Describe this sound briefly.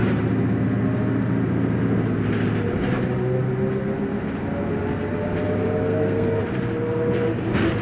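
Leyland Lynx single-deck bus engine pulling away from idle.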